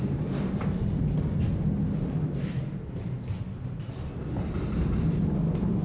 Buntentor, Bremen, Deutschland - Theatre hall, moving bridge
Inside the main theatre hall. The sound of the moving metal work bridge.
soundmap d - social ambiences and topographic field recordings
Bremen, Germany, 12 June 2012